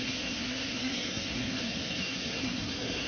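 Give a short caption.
Steady launch-pad ambience: an even hiss that slowly grows louder, with a low steady hum underneath.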